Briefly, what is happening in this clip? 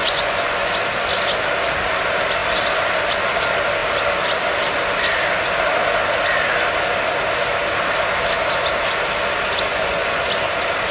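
Outdoor nature ambience: small birds chirping in short, high calls scattered throughout, over a steady faint background hiss.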